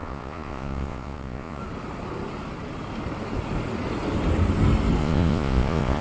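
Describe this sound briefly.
Riding a motorcycle in city traffic: a steady hum of engines and road noise that builds.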